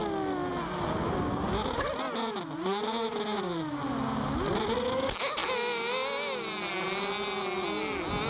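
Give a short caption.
Walkera Rodeo FPV quadcopter's motors and propellers whining, several tones at once.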